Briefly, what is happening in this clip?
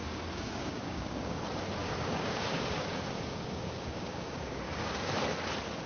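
Small sea waves breaking at the water's edge and washing up over sand.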